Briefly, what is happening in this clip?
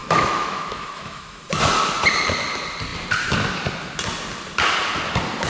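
Badminton rally.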